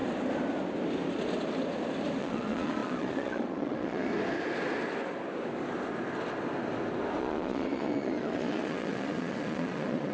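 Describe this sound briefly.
Steel roller coaster trains running along the track: a steady, loud rolling rumble of wheels on steel rails.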